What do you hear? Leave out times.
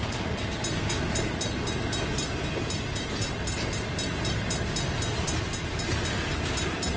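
Double-stack intermodal container train rolling steadily past a grade crossing, its steel wheels clattering over the rails, with the crossing bell ringing in a fast, even repeat.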